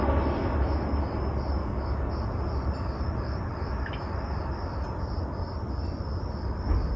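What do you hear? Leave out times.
Crickets chirping in a steady high, pulsing trill over a low, continuous background rumble.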